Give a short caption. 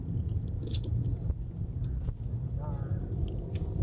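Steady low road and tyre rumble inside a Tesla Model Y's cabin as the electric car drives slowly through city traffic, with no engine note.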